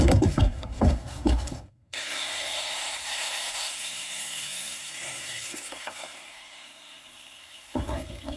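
Metal exhaust parts clanking against a wooden step, then an angle grinder with a cutting disc winding down, its whine sinking in pitch and fading over several seconds. A few more knocks near the end.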